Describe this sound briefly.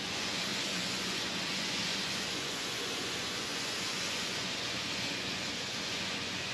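High-pressure water jets of an automated truck wash spraying against a semi truck's cab, heard from inside. It is a steady heavy rush of water that swells and eases several times as the jets pass over.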